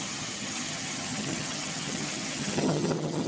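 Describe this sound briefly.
The steady rush of a large, wide waterfall: the Indravati River dropping about 90 metres at Chitrakoot Falls. Wind gusts on the microphone several times over it.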